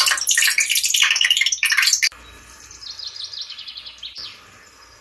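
Tap water running hard into a sink, shut off abruptly about two seconds in. Faint bird chirping follows.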